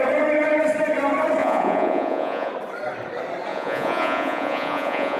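Indistinct voices of people talking among a crowd of onlookers, echoing in a large indoor hall.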